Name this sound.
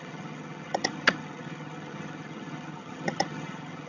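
computer mouse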